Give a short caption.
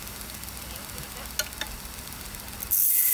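Chef knife edge ground against the running abrasive belt of an AMK-75 belt sharpener.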